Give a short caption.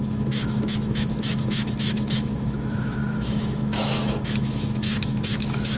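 Purple marker tip scratching across paper as a zigzag band is coloured in.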